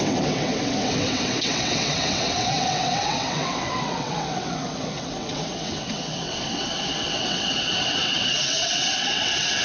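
JR E233-series electric commuter train pulling out of the station, its motor drive whining in tones that glide up and down in pitch as it gets under way, with a hiss of air and a few sharp clicks near the end.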